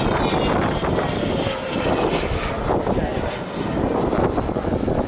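Jet aircraft flying past during an aerobatic display, its engine a loud, steady rushing noise with a high whine that falls in pitch over the first few seconds as it passes.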